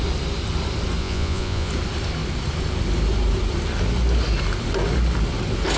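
A wooden spoon stirring thick mince sauce in a stainless steel pot on a camping gas stove, with faint scrapes and a sharp knock of the spoon against the pot just before the end, over a low rumble of wind on the microphone.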